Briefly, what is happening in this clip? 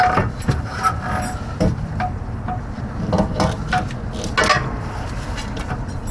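Metal clinks, knocks and scrapes as a replacement CV axle is worked up into place under a 2011 Toyota Sienna, a few of them ringing briefly.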